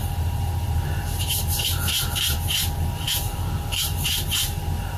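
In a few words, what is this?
paintbrush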